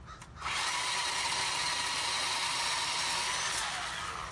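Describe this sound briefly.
Bauer 20V cordless electric chainsaw cutting through a small trunk.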